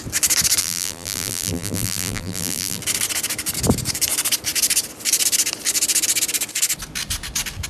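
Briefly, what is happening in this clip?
Sandpaper rubbed back and forth by hand over a rusty old shovel: a dense, continuous run of quick scraping strokes.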